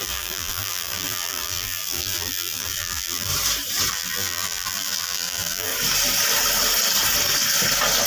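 Tap water running and splashing into a plastic colander and steel bowl as chopped green vegetables are rinsed by hand; a steady rushing that grows a little louder about halfway through.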